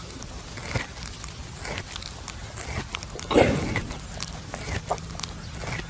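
Buffalo chewing the cud: a run of soft, crunching chews, with one louder, longer sound a little past the middle.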